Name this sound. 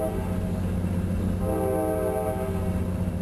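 train horn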